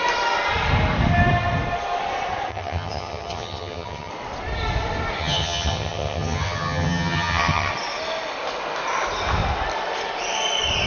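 Basketball game sounds in an echoing gym: a ball bouncing on the hardwood floor, scattered voices of players and spectators, and a sharp knock about five and a half seconds in.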